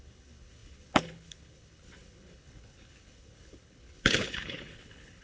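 Two shotgun shots about three seconds apart: a sharp crack a little over half a second in, then a second report with a long fading tail.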